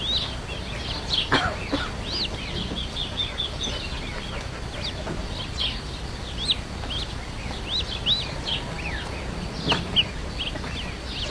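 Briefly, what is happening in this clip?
Duckling peeping.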